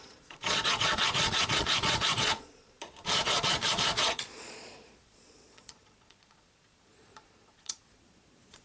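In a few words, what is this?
file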